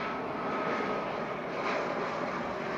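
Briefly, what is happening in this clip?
Dassault Falcon 7X trijet on approach to land, its three Pratt & Whitney PW307A turbofans whining and rushing, growing louder as the jet comes closer. A steady engine whine that sinks slightly in pitch runs through the loudest part.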